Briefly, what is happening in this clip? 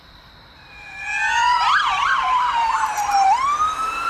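Police car siren arriving.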